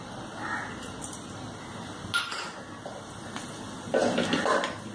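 Metal-on-metal clinks from a small steel bowl against an aluminium kadai as seeds are tipped into a little oil. There is one sharp clink about two seconds in and a short run of clattering knocks near the end.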